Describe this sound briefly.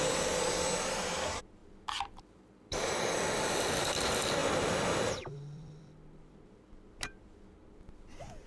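Dyson V11 cordless stick vacuum running in three separate bursts of steady airflow rush with a high motor whine, each starting and stopping abruptly.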